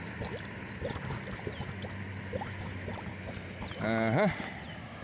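Air and water bubbling up through a round drain cover submerged in floodwater: scattered short glugs over a steady watery wash. About three and a half seconds in, a brief voice-like exclamation.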